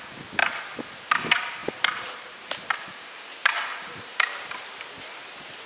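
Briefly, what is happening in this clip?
Long wooden fighting staffs (Canarian garrotes) clacking against each other in irregular, sharp strikes.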